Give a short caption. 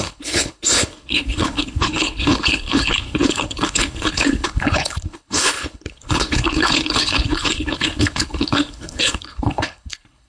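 Close-miked crunching and chewing of crispy breaded fried chicken, a dense run of crackling bites and chews broken by a few brief pauses.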